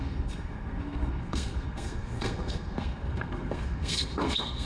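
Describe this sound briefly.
Tennis balls struck by rackets in a baseline backhand rally.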